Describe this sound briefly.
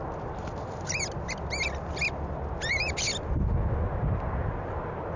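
About six short, high-pitched, wavering animal calls in quick succession, over steady wind noise on the microphone.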